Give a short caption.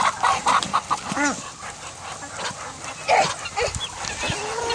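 Mixed backyard poultry flock of Muscovy ducks, guineafowl and chickens calling.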